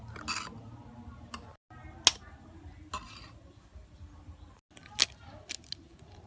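Metal spoon clinking against a ceramic bowl while stirring flour batter: a handful of sharp clinks, the loudest about two seconds in. Near the end come a few more quick taps as an egg is cracked into the bowl.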